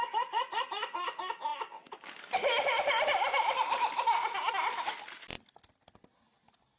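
A baby giggling in quick bursts. After a cut about two seconds in, a man laughs in the same giggling way. The laughter cuts off abruptly about five and a half seconds in.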